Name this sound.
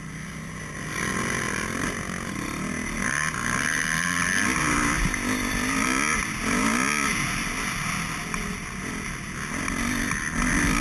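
motorcycle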